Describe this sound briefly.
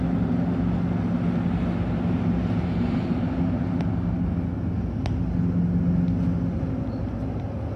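Steady low mechanical hum of machinery on an airport ramp beside a parked turboprop airliner.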